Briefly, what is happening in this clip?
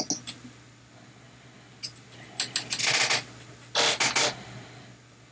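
Sharp clicks at a computer.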